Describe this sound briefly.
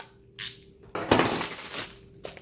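Clear plastic bag being slit with a snap-off utility knife, a couple of short scrapes.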